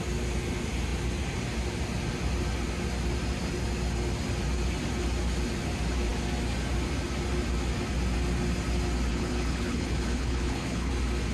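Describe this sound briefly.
Loram rail grinding train working the track: a steady low diesel rumble under a dense, rasping grinding hiss and a steady hum.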